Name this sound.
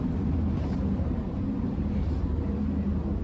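truck engine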